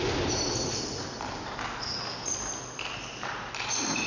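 Table tennis rally: the ball clicking off bats and table every second or so, with short high squeaks of shoes on the hall floor.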